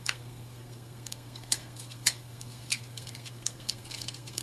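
Sharp plastic clicks and taps from a magnetic contactor and its clip-on auxiliary contact block being handled, about half a dozen spread out with a quicker cluster near the end.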